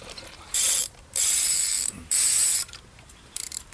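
Fishing reel whirring in four short bursts, each well under a second, with a thin high whine on top, as a carp is being played on the rod.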